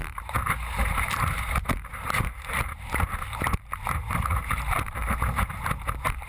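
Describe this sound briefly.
Ocean water sloshing and splashing against a surfboard and the board-mounted GoPro, a steady rushing wash with a low rumble and frequent small splashes, heard through the camera's waterproof housing.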